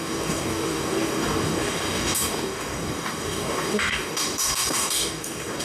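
Metal utensils clinking against the hot pot and dishes: a few scattered clinks, then a quick run of them about two-thirds through, over a steady hiss.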